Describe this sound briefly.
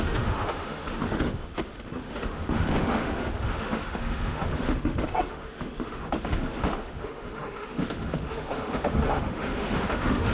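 Mountain bike riding fast down rocky dirt singletrack: wind buffets the rider-mounted camera microphone with a heavy rumble, while the tyres roll over dirt and rock and the bike rattles and knocks over the bumps.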